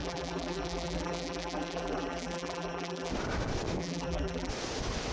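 Storm-force wind blowing hard and buffeting the microphone in a steady rush, growing louder about halfway through as a gust comes in.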